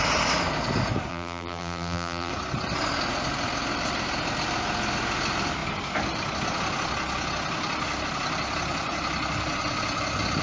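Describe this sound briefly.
Caterpillar 3116 six-cylinder turbo diesel in a 1990 GMC TopKick, idling steadily.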